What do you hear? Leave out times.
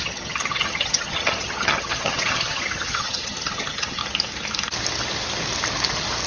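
Sambusas deep-frying in hot oil in a pan: a steady bubbling sizzle with fine crackles.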